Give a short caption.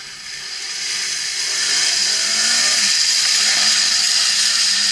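ATV engine rising and falling in pitch as the quad drives through a muddy puddle, with a rush of splashing water.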